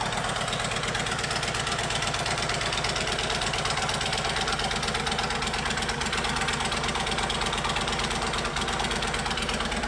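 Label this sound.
motorcycle engine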